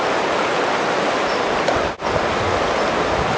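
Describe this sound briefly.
Steady rush of fast-moving water from a tsunami surge flowing through a tidal estuary, with wind gusting on the microphone.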